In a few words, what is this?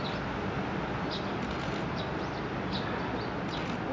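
bird chirps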